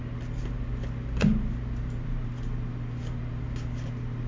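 Trading cards being slid and flipped through by hand, soft card-on-card swishes, with one sharp click about one and a half seconds in. A faint steady hum runs underneath.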